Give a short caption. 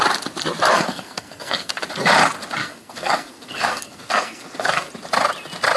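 A horse loping on a dirt round-pen floor.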